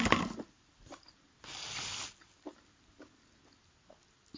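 Close-up eating sounds: a person chewing a mouthful, with a short wet mouth sound at the start, a brief breathy hiss about two seconds in, and scattered faint wet clicks.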